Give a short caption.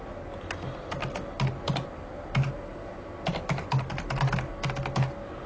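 Typing on a computer keyboard: a login and password being keyed in, in short runs of quick keystrokes with brief pauses between them.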